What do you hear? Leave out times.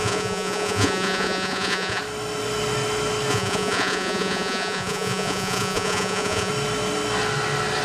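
Tormach PCNC 1100 CNC mill's spindle running steadily with a half-inch end mill cutting an aluminum pocket under flood coolant. The steady whine carries a hiss of cutting and coolant that swells several times as the tool bites harder into the metal.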